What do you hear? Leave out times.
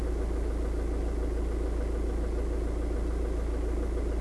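Car engine idling: a steady low rumble heard inside the cabin.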